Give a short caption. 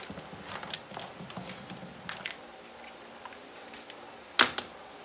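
Wire leads and small connectors handled by hand.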